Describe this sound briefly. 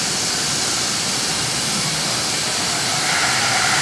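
Steam locomotive standing and hissing steadily.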